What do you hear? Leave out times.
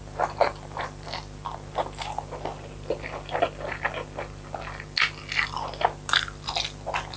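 Close-up chewing of a mouthful of rice and fried fish.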